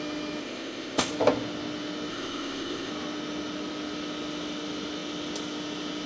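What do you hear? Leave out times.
Steady electrical hum from an idle automatic TIG welding machine, with a handful of short, sharp clicks as metal parts of its clamping jig are set by hand.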